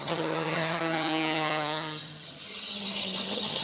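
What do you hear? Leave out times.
R5 rally cars' turbocharged four-cylinder engines at full throttle: one car runs loud and close, its engine note climbing and stepping down through gear changes.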